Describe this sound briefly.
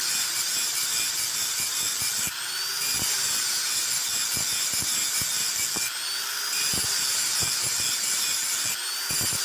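Angle grinder grinding the edge of a steel knife blade made from an old bolo, the abrasive disc rasping against the metal. The motor whine sags and recovers in pitch again and again as the disc is pressed on and eased off.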